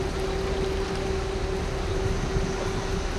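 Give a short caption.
Canal boat's motor running with a steady drone and low rumble.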